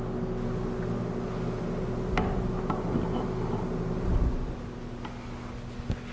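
Steady machine hum, easing a little about four and a half seconds in, with a few sharp metal clicks and a low clunk as a metal block is clamped in a bench vise.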